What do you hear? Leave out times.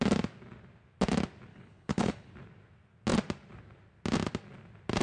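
Daytime aerial firework shells bursting overhead.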